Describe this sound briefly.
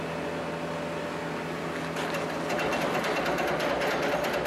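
Steady mechanical hum of running machinery, with several constant low tones.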